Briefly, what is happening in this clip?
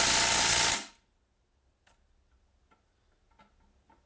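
Impact wrench hammering out the axle carrier's clamp bolts in three bursts.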